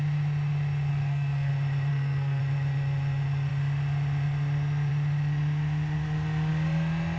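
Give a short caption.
BMW S1000RR's inline-four engine running under steady throttle, heard from a camera mounted on the bike over wind rush.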